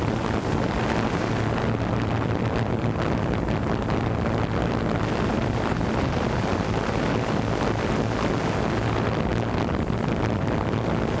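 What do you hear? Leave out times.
Quadcopter drone's motors and propellers running steadily, a loud hum with wind rushing over the drone's onboard microphone.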